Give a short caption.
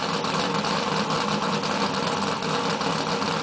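Ford NASCAR stock car's race V8 running loud and rough.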